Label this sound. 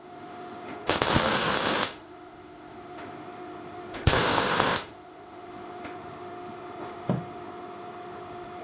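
welder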